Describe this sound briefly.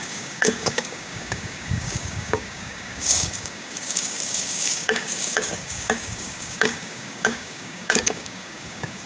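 Blows of a hand chopping tool striking wood.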